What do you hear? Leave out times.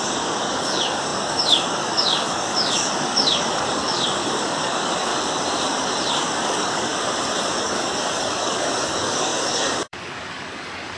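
Steady rushing of falling water.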